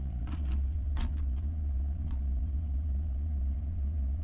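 Rural King RK24 tractor's Yanmar diesel engine running steadily, with a few sharp knocks over it in the first couple of seconds.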